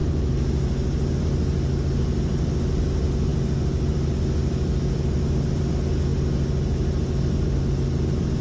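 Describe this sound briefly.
Helicopter in steady flight heard from inside the cabin: a constant low drone of rotor and engine over a rushing hiss, unchanging in pitch and level.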